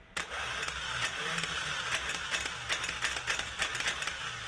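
Electric starter motor off a boat engine, bench-tested with its solenoid jumped straight to the battery: it starts abruptly about a third of a second in and spins freely with no load, a steady loud whir with hissing and crackling. It is being run to see whether the solenoid, which had locked on, sticks again.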